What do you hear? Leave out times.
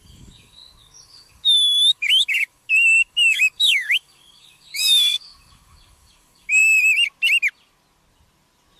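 Oriental magpie-robin singing.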